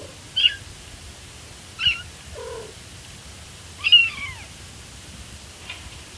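Kittens about four and a half weeks old mewing: three high-pitched mews about a second and a half apart, the third the longest and loudest, falling in pitch at its end, with two fainter, lower sounds between them.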